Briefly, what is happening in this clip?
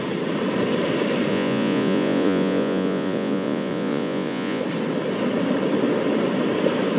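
Ocean surf washing onto a beach.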